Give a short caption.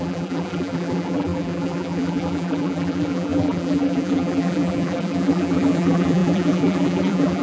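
Timesavers 137-1HP75 wide belt sander running with no workpiece.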